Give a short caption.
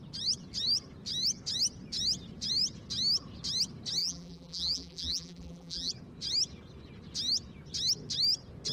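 Sunbird calling.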